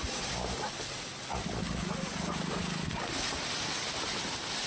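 Spotted hyenas growling, with one low growl lasting about a second and a half near the middle and a few short, faint calls, over a steady hiss.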